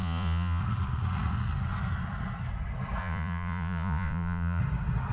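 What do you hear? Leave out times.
Fighter jet's engines roaring overhead.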